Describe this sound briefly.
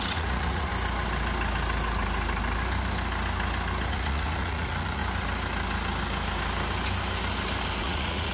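Farm tractor engine running steadily at low revs while its front-end loader works.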